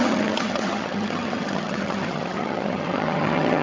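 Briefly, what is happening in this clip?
Endurance race cars (LMP2 prototypes and a GTE car) driving past on a wet circuit, engines revving up and dropping in pitch again and again as they shift gears and go by, with several cars overlapping.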